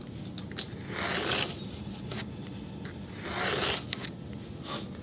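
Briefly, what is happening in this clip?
A knife blade drawn along a straightedge, scoring into cardboard.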